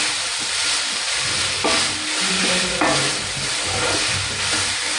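A grated amla, sugar and ghee mixture sizzling in a pan over a medium gas flame while it is stirred. Two sharp knocks of the stirring utensil on the pan come about a second apart.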